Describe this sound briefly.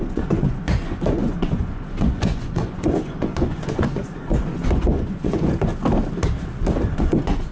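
Hands and forearms slapping and knocking against a mook jong wooden dummy's arms and taped trunk during a pummeling and trapping flow.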